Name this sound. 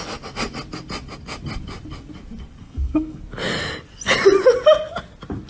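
breathing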